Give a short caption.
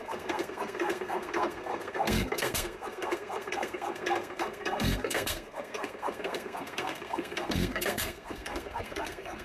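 Amanco Hired Man hit-and-miss stationary engine running.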